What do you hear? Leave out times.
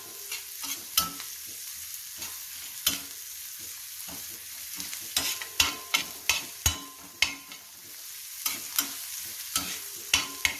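Chopped onions sizzling in oil on a flat tawa, with a spatula scraping and tapping against the pan in quick, irregular strokes.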